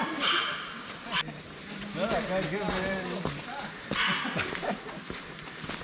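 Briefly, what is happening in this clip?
Footsteps on a dirt and stone trail, with faint voices of people some distance away.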